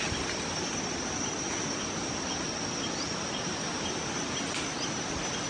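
Insects chirring steadily on one high pitch over a soft outdoor hiss, with a single sharp click about three-quarters of the way through.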